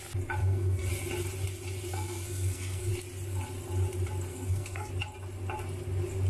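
Chopped garlic sizzling in hot oil in a wok, stirred with a spatula that clicks and scrapes against the pan now and then, over a steady low hum.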